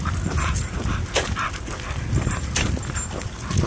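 Walker and three leashed dogs moving along a paved path: footsteps and the dogs' claws clicking on the asphalt, with a dog making a few short sounds.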